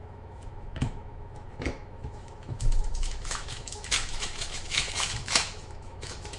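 Foil wrapper of a 2012 Panini Momentum football card pack being torn open and crinkled by hand, a quick run of crackling that starts about two and a half seconds in, after two faint taps.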